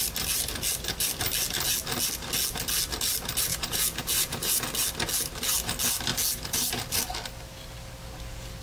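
Hand socket ratchet clicking steadily, about four to five clicks a second, as a bolt is backed out with a 10 mm socket on a long extension. The clicking stops about three-quarters of the way through, and one more sharp click comes near the end.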